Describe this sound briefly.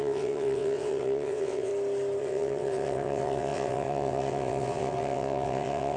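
Outboard motor of a coaching launch running steadily at cruising speed.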